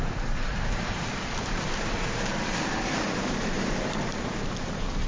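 BMW X3 driving past on a gravel track: tyres crunching over gravel with a few stones ticking, the noise swelling as the car passes about two and a half seconds in and then easing. Wind buffets the microphone throughout.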